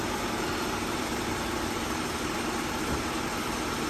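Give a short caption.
Isuzu Elf NMR71 tow truck reversing, its diesel engine running steadily.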